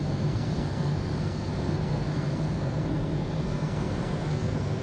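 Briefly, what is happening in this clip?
Steady drone of a tow plane's engine with rushing airflow, heard from inside a glider's cockpit while it is towed aloft; a low hum holds unchanged throughout.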